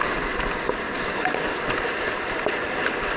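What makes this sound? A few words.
white water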